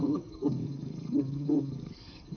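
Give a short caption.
Red fox eating from a plate right by the microphone: irregular, uneven chewing with sharp clicks and crunches, in repeated bouts.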